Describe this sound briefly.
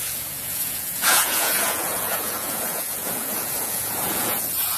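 Water jet from a hose nozzle spraying onto a car's paint, glass and wheels: a steady hiss and splatter that swells and eases several times as the jet moves over different surfaces.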